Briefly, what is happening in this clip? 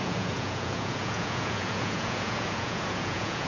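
Steady, even rushing noise with no rise and fall.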